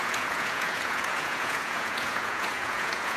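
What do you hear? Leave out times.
A large audience applauding steadily, a dense crackle of many hands clapping.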